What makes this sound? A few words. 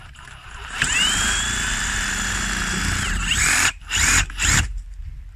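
reciprocating saw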